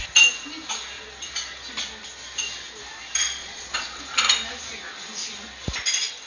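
Cutlery, dishes and glasses clinking in a café: an irregular string of light clinks and clatters, some with a short ringing tone.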